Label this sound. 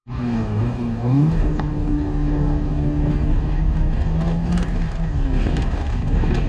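car engine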